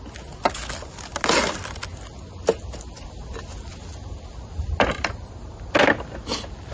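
Kitchen items handled on a wooden table: a handful of separate knocks and clicks with a brief scrape about one and a half seconds in, the sharpest knock about six seconds in.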